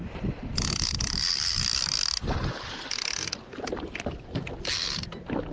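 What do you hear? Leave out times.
Conventional fishing reel's drag screaming as a hooked fish pulls line off.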